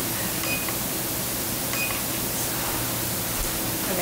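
Low steady room hum, with two brief faint high beeps about a second and a quarter apart.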